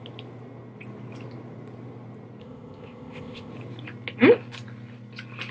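A person chewing a mouthful of lettuce-wrapped burger: quiet, irregular small clicks and mouth sounds, with a brief "mm-hmm" about four seconds in.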